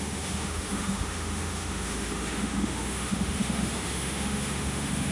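Steady rushing noise of a fast-flowing, flood-swollen river and rain, over a low steady hum.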